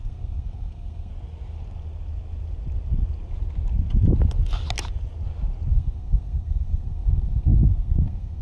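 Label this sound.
wind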